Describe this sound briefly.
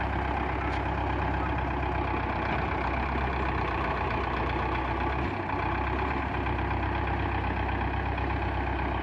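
Belarus 510 tractor's diesel engine running steadily as the tractor manoeuvres with its front loader.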